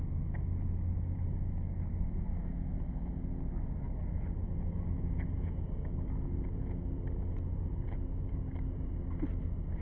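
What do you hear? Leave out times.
An engine running steadily at low speed.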